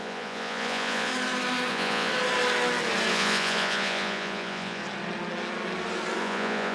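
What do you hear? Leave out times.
Several short-track stock cars racing laps on an asphalt oval. Their overlapping engine notes waver as the cars run through the corners and swell and fade as they come past.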